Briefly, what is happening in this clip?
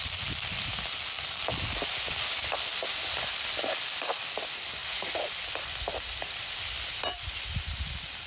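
Chopped shallots sizzling steadily in hot oil in a large iron wok, stirred with a wooden spoon, with scattered pops and crackles.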